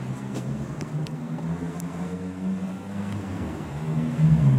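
A low motor hum that shifts slightly in pitch and grows louder near the end, with a few faint light clicks.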